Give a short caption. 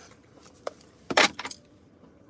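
Small handling noises from a plastic drink bottle being capped after a sip.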